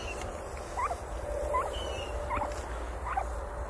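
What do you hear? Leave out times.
Domestic turkey hen giving soft, high chirps.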